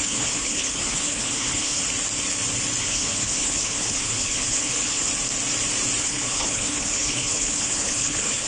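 Chopped onions and garlic sizzling steadily in oil in a pot, a soft even hiss over a faint low hum.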